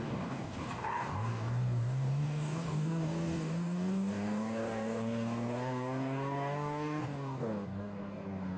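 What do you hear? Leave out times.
BMW E36 engine revving hard, its pitch climbing and falling again and again through gear changes and lifts of the throttle.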